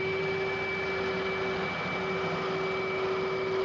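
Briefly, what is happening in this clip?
Diesel engine of a GB Railfreight Class 73/9 electro-diesel locomotive running loudly as the test train draws slowly past, with a steady high whine.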